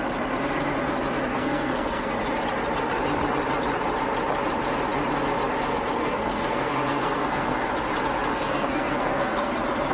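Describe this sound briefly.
MerCruiser 305 V8 marine engine idling steadily, with cooling water spraying out of its block, which has fractured along the side from improper winterization.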